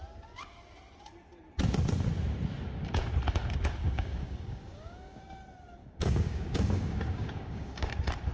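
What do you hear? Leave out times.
Fireworks display.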